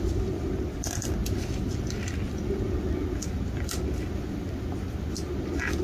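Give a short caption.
Small, sharp plastic clicks and ticks as the interlocking pieces of a plastic Bibendum keychain puzzle are pushed and slid apart by gloved fingers.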